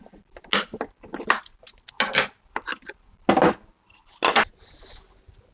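Short knocks and clicks of hand work at a stopped table saw: a clamp on the sled jig being released and a hardwood workpiece lifted off and set down on the saw table. Several sharp knocks spread over about four seconds, the loudest about a half, two and a half, three and a half and four and a half seconds in.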